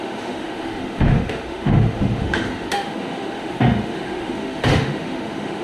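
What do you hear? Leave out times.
Irregular knocks and clinks against a large aluminium cooking pot as rice is pressed and spread inside it by hand.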